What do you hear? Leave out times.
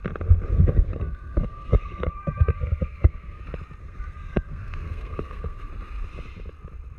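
Snowboard edges sliding and scraping over hard-packed snow, with wind rushing over the microphone of a camera carried by a following rider.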